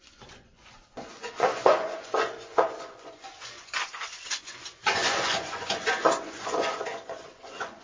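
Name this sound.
wood stove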